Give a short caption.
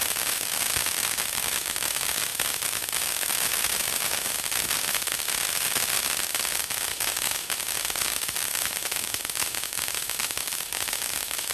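Consumer firework ground fountains spraying sparks, with a dense crackling hiss from crackling stars.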